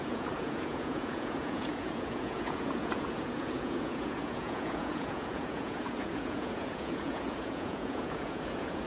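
Steady rush of shallow creek water, with water swishing as a plastic gold pan full of gravel is shaken just under the surface.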